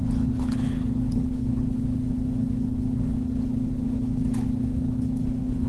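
A steady low electrical hum with a constant pitch, with a few faint clicks from a computer mouse, about half a second in and again near the end, as a layer is selected and dragged.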